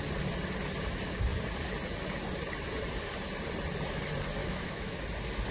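Steady rushing of flowing water, with a brief low thump about a second in.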